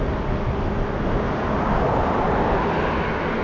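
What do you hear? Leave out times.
Wind rushing and buffeting over the microphone of a moving e-bike.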